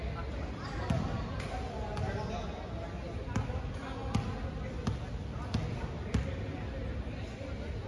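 A basketball bouncing on a hard court floor, about six single bounces at uneven gaps, over a background of players' chatter.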